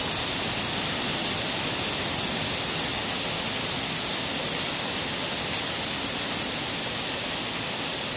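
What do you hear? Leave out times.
Heavy rain pouring down in a severe storm ahead of a tornado, a loud, steady hiss.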